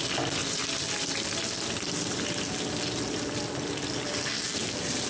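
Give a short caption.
Breadcrumb-coated mullet fillets frying in hot oil in a nonstick skillet.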